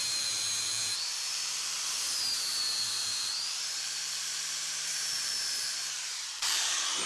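Electric angle grinder with an abrasive disc grinding the metal of a Wilton bench vise, its motor whine wavering in pitch under load. About six seconds in, it comes off the work and winds down with a steadily falling whine.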